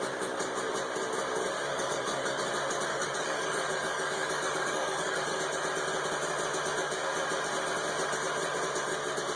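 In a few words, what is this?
motorcycle engine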